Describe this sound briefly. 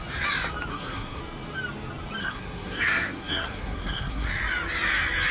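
Birds in a noisy commotion: harsh calls in several bursts.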